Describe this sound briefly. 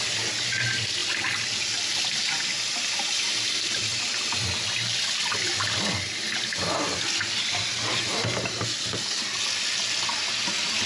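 Water running steadily from a kitchen faucet into the sink.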